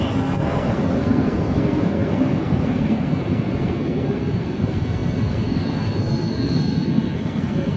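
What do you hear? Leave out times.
Frecciabianca passenger train pulling slowly into the station alongside the platform, its wheels rumbling steadily as the locomotive and coaches roll past, with thin squealing tones from the wheels and brakes as it slows to a stop.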